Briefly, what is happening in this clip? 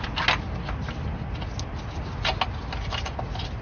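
Light irregular clicks and small rattles as an ABS wheel-speed sensor cable and its plastic clips are pulled and worked by hand through the wheel well.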